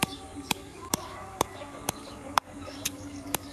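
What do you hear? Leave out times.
Pestle pounding sliced lemongrass and vegetables in a stone mortar.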